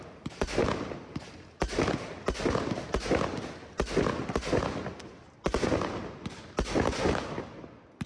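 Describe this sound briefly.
Aerial fireworks launching and bursting overhead.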